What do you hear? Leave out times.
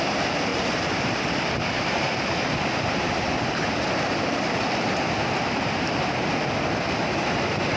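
Large ocean waves breaking and washing on the shore, a steady rumbling surf, with wind buffeting the microphone.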